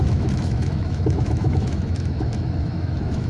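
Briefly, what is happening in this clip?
Steady low rumble of a Mercedes-Benz O500 RSD coach under way, heard from inside the passenger cabin: diesel engine and road noise mixed.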